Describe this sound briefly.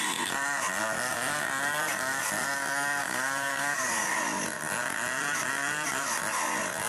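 Stihl 070 two-stroke chainsaw ripping lengthwise through a large log. The engine runs at high speed throughout, its pitch repeatedly sagging and recovering as the chain bogs under load in the cut.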